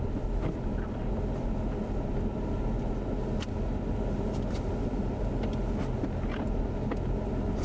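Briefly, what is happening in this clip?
Steady low rumble of a car driving on a snow-covered highway, heard from inside the cabin: engine and tyre noise on snow, with a few faint ticks here and there.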